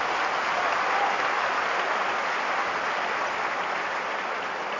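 Stadium football crowd applauding a shot that the goalkeeper has caught: a steady wash of clapping.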